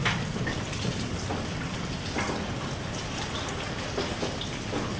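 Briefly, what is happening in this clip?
Steady rain falling, with scattered louder single drops standing out from the hiss.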